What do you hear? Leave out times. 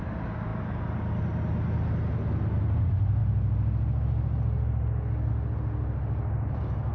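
Spartan fire engine's mechanical siren winding down.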